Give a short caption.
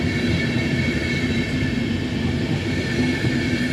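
DB Class 101 electric locomotive pulling away with an Intercity train.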